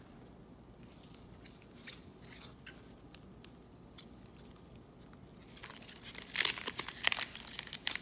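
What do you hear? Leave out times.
Foil trading-card pack wrappers crinkling as the packs are handled and stacked.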